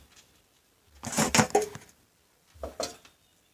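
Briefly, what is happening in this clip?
Handling noise of wires and 18650 Li-ion cells being moved about on a workbench: scattered small clicks and knocks.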